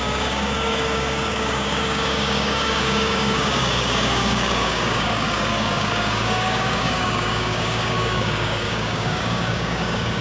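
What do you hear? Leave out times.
Kubota M6040SU tractor's diesel engine running under load as it drives a rear rotary tiller through a flooded rice paddy, its pitch wavering slightly.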